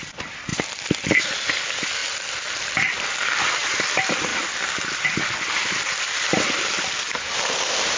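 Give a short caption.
Food sizzling as it fries in a hot pan.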